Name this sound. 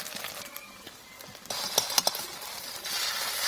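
frying egg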